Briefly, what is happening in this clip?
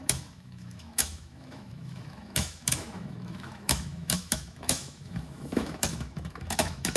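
Two Beyblade Burst spinning tops, Dusk Balkesh and an Artemis, battling in a plastic Beyblade stadium.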